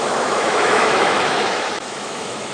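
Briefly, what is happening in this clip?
Ocean surf breaking and washing up a beach, a steady rush of foam and water that swells and ebbs wave by wave, with one surge cutting off abruptly.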